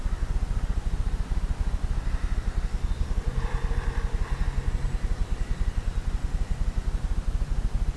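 Constant low rumble and buffeting on the microphone, with a brief higher buzz about midway from the small electric motor and propeller of a ParkZone UM Cub micro RC plane.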